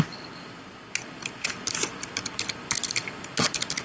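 A string of irregular sharp clicks and taps, about a dozen or more, the first one the loudest, with a quick cluster near the end.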